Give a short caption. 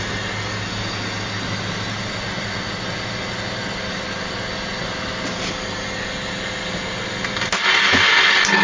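Nordmende Transita transistor radio's loudspeaker hissing with static, off station.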